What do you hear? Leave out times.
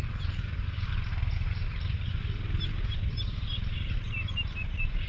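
Steady low rumble of outdoor ambience with faint, scattered short bird chirps over it.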